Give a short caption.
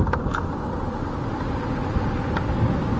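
Airbus A380's four Engine Alliance GP7270 turbofans at takeoff power during climb-out, a steady deep jet rumble.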